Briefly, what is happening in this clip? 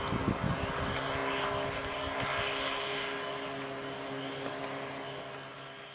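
Mercury KE-4 two-stroke outboard running at speed on a small hydroplane: a steady, high-pitched engine drone that fades gradually as the boat pulls away.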